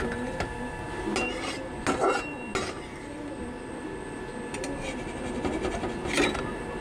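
Metal ladle clinking and scraping against a steel kadhai and plate as fried chana dal pakoras are scooped out of the oil and set down. There are several sharp clinks, bunched around one and a half to two and a half seconds in and again near the end, over a steady hiss.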